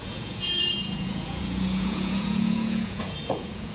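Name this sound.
vehicle engine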